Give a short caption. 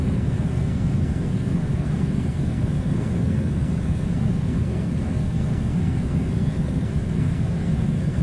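Steady, unchanging low rumbling noise, like a constant machine or engine drone.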